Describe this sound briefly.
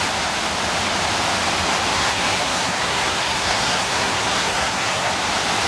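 The River Orchy rushing steadily over rapids and a low waterfall.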